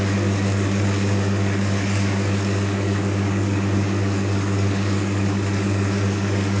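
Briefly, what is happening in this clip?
Steady electric hum from an espresso machine, likely its pump.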